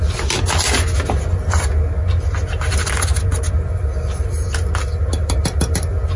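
Scattered light clicks, taps and scraping from hands handling a clock case's broken glass and its metal glass frame, with the sharpest clicks about half a second in and a short scratchy stretch near the middle.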